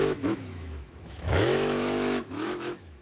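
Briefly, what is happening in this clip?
Monster truck's supercharged V8 revving hard in repeated surges, the pitch climbing and dropping with each stab of throttle.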